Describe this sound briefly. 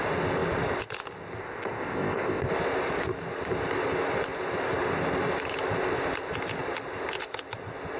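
Steady machine hum, like a running fan, with many scattered sharp clicks and ticks.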